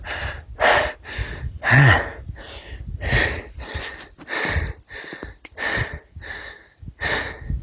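A man panting hard through an open mouth, with quick even breaths about three every two seconds and one louder voiced gasp a little over one and a half seconds in. He is out of breath from climbing a steep trail above 4,000 m.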